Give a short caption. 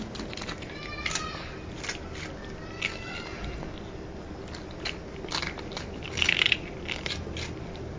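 Two cats crunching and chewing dry biscuits, a steady irregular run of small crisp crunches and clicks.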